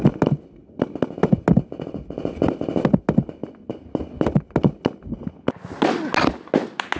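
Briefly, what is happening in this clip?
Gunfire in a firefight.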